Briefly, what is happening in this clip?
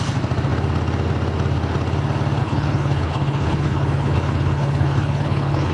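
Honda CRF450's single-cylinder four-stroke engine being kick-started.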